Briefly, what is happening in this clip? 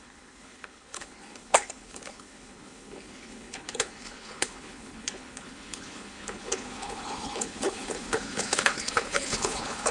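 Light clicks and taps from a small plastic mini LED projector being handled and turned over in the hands.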